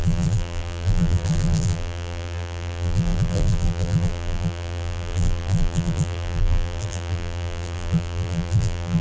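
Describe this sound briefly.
Typing on a computer keyboard: irregular runs of keystroke clicks broken by short pauses.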